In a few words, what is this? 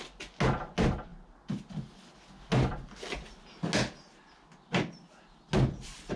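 car bumper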